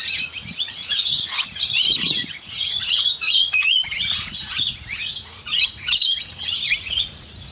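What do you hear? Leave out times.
A flock of rainbow lorikeets chattering in rapid, high-pitched calls, with a couple of short pauses.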